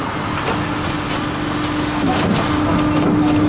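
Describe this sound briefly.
Tram running.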